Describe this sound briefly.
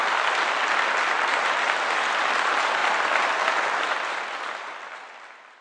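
Audience applauding steadily.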